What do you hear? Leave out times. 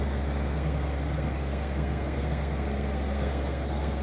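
Diesel engine of a Luna AT 80/41 all-terrain crane running steadily while the hydraulic boom is worked.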